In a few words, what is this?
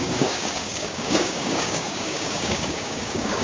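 sea waves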